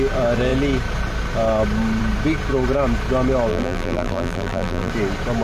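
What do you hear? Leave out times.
A man talking continuously over the steady low hum of an idling car.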